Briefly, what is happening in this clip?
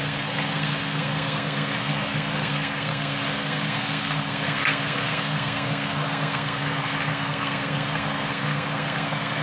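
Shrimp sizzling in a frying pan with butter, garlic and oyster sauce, a steady hiss over a constant low hum, punctuated by a few sharp clicks of utensils against the pan.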